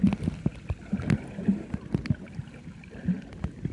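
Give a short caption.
Pool water heard from underwater as swimmers kick and stroke nearby: a low, muffled churning with irregular sharp clicks and pops.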